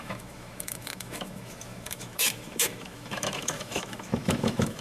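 Plastic zip tie being fastened around a bundle of wires and pulled tight: small ratcheting clicks and plastic rustling, with two sharper clicks about halfway through and a quick run of smaller clicks near the end.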